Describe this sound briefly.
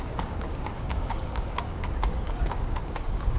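A horse's hooves clip-clopping.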